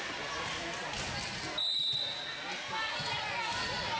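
Spectators' voices and ball thuds echo through a gym during a volleyball rally. About two seconds in, a referee's whistle sounds once, a steady high note lasting just under a second.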